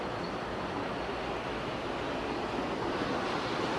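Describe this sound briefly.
Narrow-gauge passenger carriages rolling slowly past on the Ffestiniog Railway, a steady even noise of wheels running on rail.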